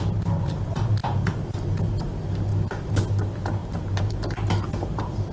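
Silicone whisk beating thick chocolate pastry cream in a stainless steel bowl, making irregular light clicks and taps against the bowl as the butter is whisked in, over a low steady hum.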